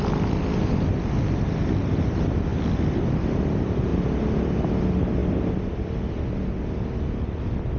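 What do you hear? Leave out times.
Wind rushing over the microphone of a camera on a moving car, over a low engine and road rumble with faint drifting engine tones.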